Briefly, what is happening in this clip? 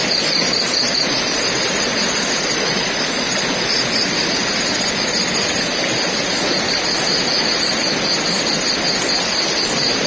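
Insects chirring in a fast, pulsing high trill over a steady rushing hiss.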